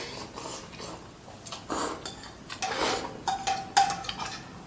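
Close-up eating sounds of curry noodles: slurping and chewing, then a metal spoon clinking against a ceramic bowl while curry broth is slurped from it. A sharp clink about four seconds in is the loudest sound.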